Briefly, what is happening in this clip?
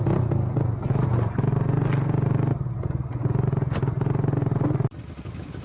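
Dirt bike engine running loud and close while the bike is ridden over a rough trail, with frequent knocks and rattles from the bike over the ground.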